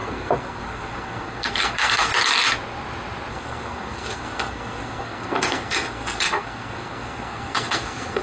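Small metal hand tools clinking and rattling against each other as a pin punch is picked out. There is a loud burst of clinks about two seconds in, then shorter clusters of clicks later.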